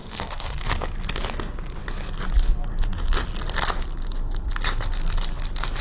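Plastic bubble wrap crinkling in the hands as it is unwrapped from a small item: an uneven run of quick crackles with some tearing.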